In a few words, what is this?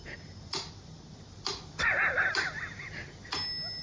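ticking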